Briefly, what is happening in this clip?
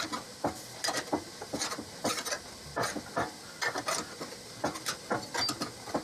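A long run of irregular light metallic clicks and taps as thin plasma-cut sheet metal is clamped in a steel bench vise and its relief-tabbed sides are bent up by hand.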